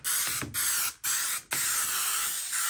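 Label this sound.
aerosol spray can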